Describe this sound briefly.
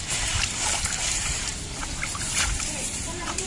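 Steady low rumble of wind buffeting the microphone, with scattered light rustles and clicks from the handling of the animal on the dry grass.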